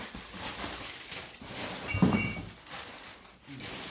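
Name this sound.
packing paper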